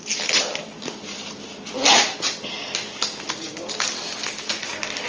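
Magic: The Gathering booster pack wrapper crinkling and tearing as it is opened by hand, in a few short bursts, the loudest about one and a half seconds in.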